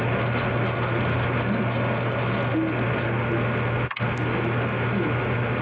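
A loud, steady drone: a constant low hum under a dense, noisy wash, cutting out for a split second about four seconds in.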